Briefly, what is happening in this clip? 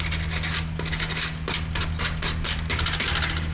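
Vinyl wrap being rubbed and scraped down with a squeegee along the edge of a box truck's panel: dense, irregular scratching strokes.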